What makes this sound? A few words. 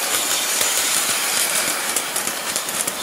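model train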